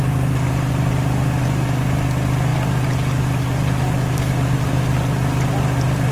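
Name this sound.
engine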